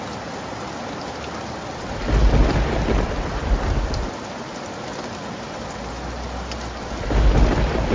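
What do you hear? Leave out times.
Steady rain falling throughout.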